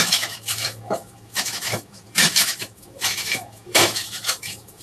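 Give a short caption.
A large knife chopping milkfish on a wooden log block: many irregular sharp knocks of the blade striking the wood, some louder than others.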